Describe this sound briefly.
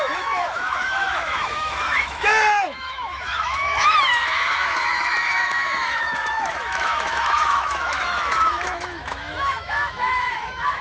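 A crowd of girls cheering and shouting together in high voices, breaking off sharply a few times and starting again.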